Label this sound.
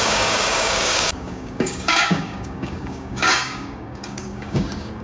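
angle grinder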